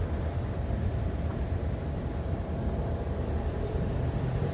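Steady low mechanical rumble with a faint steady hum over it.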